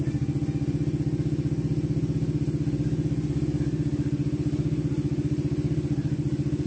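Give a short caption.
Suzuki Gixxer SF 250's single-cylinder engine idling steadily through a full aftermarket exhaust with a modified muffler.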